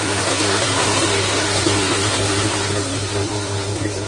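Curd-based fish curry boiling in a kadai, a steady bubbling hiss as the gravy reduces and thickens, with a low steady hum beneath.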